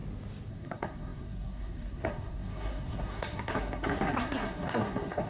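Light knocks and taps of someone rising from a chair and moving about a room, sparse at first and more frequent in the second half, over a low steady hum.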